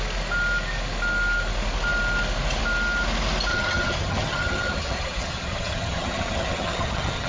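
Diesel engines of a bulldozer and a dump truck running with a steady low rumble, while a backup alarm beeps six times at an even pace and then stops, the sign of one of the machines reversing.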